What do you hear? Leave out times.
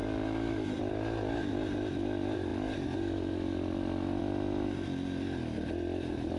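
Yamaha TTR230 trail bike's single-cylinder four-stroke engine running under load on a trail climb. The engine pitch climbs and drops again several times as the throttle is worked and gears are changed.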